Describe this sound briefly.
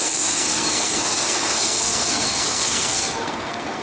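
A locomotive in the yard letting off a loud, high-pitched hiss of escaping steam or air.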